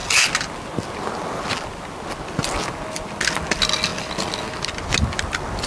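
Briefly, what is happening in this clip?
Toy model cars crunching and cracking under a hiking boot stomped on concrete, in several separate bouts of crackling with small clicks of breaking plastic pieces between them.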